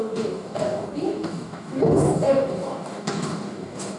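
A woman speaking quietly in a large, echoing room while chalk taps and scratches on a blackboard as she writes; a louder burst comes about two seconds in.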